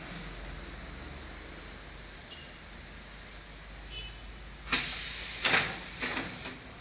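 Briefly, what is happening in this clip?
Semi-automatic cellophane overwrapping machine running with a steady low hum.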